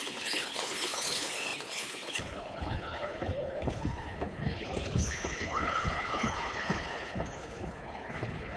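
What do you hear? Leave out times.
Indoor volleyball game: repeated ball hits and thumps with crowd and player voices, echoing in a large gym.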